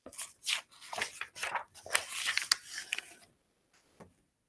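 Paper rustling and crinkling as a picture book's page is handled and turned, lasting about three seconds before it stops, with a small tick near the end.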